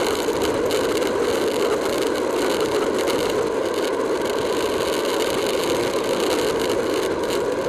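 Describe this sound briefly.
Steady rush of wind and road noise on a camera mounted to a road bike riding at about 25–28 mph, with a constant fine rattle and ticking from road vibration.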